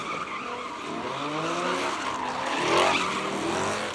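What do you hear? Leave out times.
Cars doing donuts: tyres squealing and skidding on the pavement throughout, while the engines rev up and fall back again and again under bursts of throttle.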